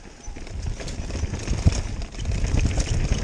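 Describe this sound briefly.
Mountain bike riding fast down a rough dirt trail, with a steady low rumble from wind buffeting the microphone and from the tyres on dirt and rocks, and many small knocks and rattles as the bike hits bumps.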